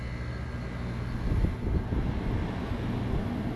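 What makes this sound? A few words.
air conditioner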